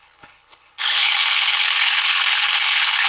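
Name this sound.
toy car motor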